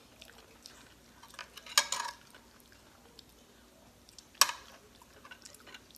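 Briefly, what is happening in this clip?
Eating at the table: metal fork and spoon clinking against a plate in scattered sharp taps.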